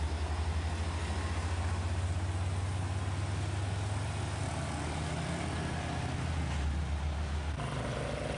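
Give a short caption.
Heavy diesel truck engines running under load.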